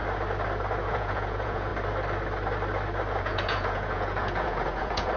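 Lottery ball draw machine running, with a steady rattling noise of the balls mixing over a low hum and a few faint clicks in the second half as the third ball is drawn.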